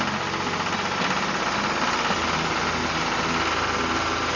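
Tractor engine idling steadily, a recorded engine sound laid over a plastic toy tractor.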